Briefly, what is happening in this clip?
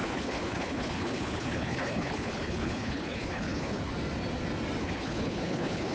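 CSX intermodal freight cars, trailers on flatcars and double-stack container well cars, rolling past at close range with a steady rumble and clatter of steel wheels on the rails. A faint high squeal rises and falls now and then.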